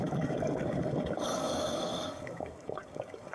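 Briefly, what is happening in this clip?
Scuba diver breathing through a regulator underwater.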